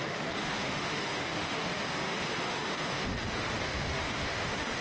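Heavy rain pouring steadily, an even hiss of downpour, with a brief low rumble about three seconds in.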